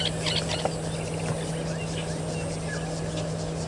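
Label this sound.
insects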